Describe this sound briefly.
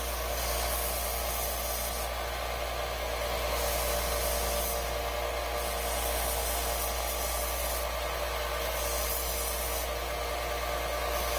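Small bench belt sander running steadily with a constant motor hum.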